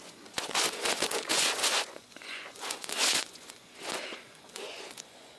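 Handling noise: rustling, bumps and scattered clicks as plush toys are moved about by hand and the recording device is handled close up.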